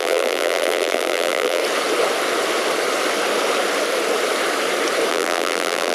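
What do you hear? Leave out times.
Shallow mountain stream running over rocks: a steady rush of water.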